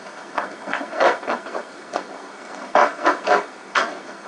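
A kitten's claws scratching and scrabbling at fabric couch upholstery: a string of short, irregular scratches, bunched around a second in and again from about three to four seconds in.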